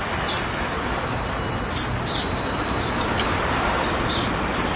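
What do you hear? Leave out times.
Metal wind chimes ringing.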